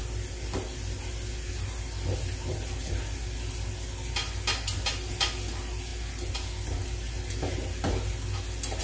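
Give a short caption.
A utensil scraping and tapping against a skillet as browning ground beef is chopped into small pieces, with irregular clicks throughout and light sizzling, over a steady low hum.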